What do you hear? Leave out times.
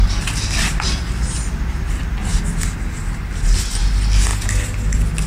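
Stiff printed sample cards on a metal ring being handled and fanned through by hand: rustling with scattered light clicks and taps of card against card.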